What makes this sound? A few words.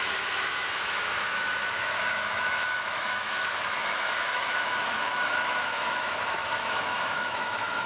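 freight train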